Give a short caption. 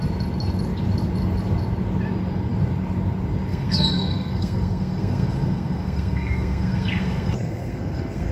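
Birds chirping outdoors.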